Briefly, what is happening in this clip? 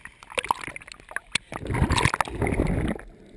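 Muffled underwater water sound picked up by a submerged action camera.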